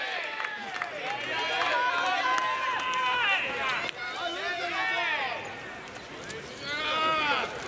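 Several voices shouting and calling out across a baseball ground, long drawn-out calls overlapping one another, easing off about five and a half seconds in and rising again near the end.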